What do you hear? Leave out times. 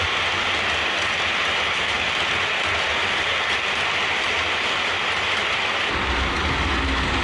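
Model trains running on the layout's track.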